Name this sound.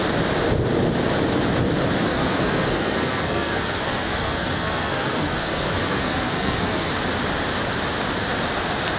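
rain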